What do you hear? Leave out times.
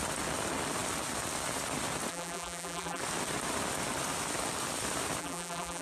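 Steady rain pattering on an umbrella overhead and on a wet street.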